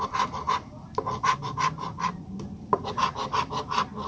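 Coin scratching the latex coating off a Bonus Money lottery scratch-off ticket in quick back-and-forth strokes, about five a second, with two short pauses.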